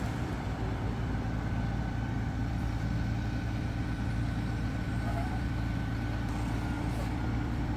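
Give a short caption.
Diesel engines of ready-mix concrete mixer trucks and a concrete pump truck running steadily, a deep rumble.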